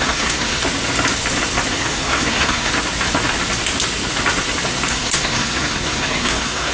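Chopsticks clicking now and then against a plastic container and a ceramic side dish as kimchi is served out, the sharpest click about five seconds in, over a faint steady hiss.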